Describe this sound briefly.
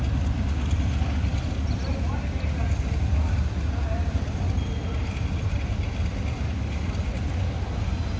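Diesel locomotive hauling a string of wagons running away along the track: a steady low engine rumble that slowly fades.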